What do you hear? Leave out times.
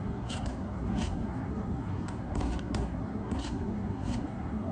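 Snap-off craft knife blade shaving slices off a crumbly, sandy moulded block.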